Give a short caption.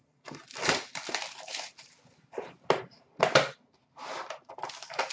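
Trading-card packaging being handled and opened: irregular crinkling and rustling of a foil pack wrapper and cardboard box.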